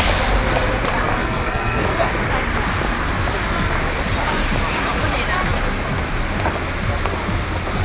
East Nanjin Road, Shanghai - Various sounds on the street
The crowd, Bicycle brake sound, Trumpet, Brakes sound, Footsteps, Traffic Sound, Binaural recording, Zoom H6+ Soundman OKM II
25 November 2013, 16:18